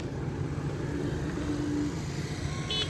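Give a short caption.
Road traffic going by.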